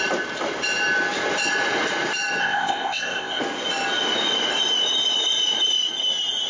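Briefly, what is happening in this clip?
MBTA commuter train.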